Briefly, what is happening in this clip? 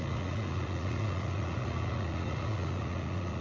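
Diesel engines of corn-harvest machinery (a Case combine harvester and tractor) running close by, a loud, steady low drone that holds level throughout.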